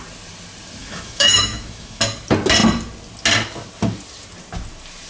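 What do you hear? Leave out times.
Steady sizzling of breaded Lyoner slices shallow-frying in oil. Over it come several short scraping strokes as a wooden spoon stirs Brussels sprouts and bacon in a stainless steel pot, and a metallic clink as the lid is set on the pot.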